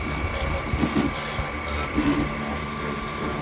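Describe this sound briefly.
High-pressure washer running with a steady whine, its water jet hissing and spattering against a Honda self-propelled mower's cutter deck and the gravel around it.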